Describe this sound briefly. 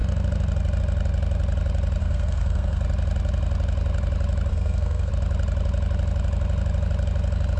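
Harley-Davidson V-twin motorcycle engine idling steadily just after starting.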